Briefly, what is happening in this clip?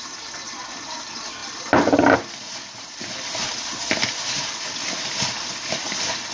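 Plastic-gloved hands tossing and squeezing spring onions coated in red pepper powder and sesame oil in a plastic bowl.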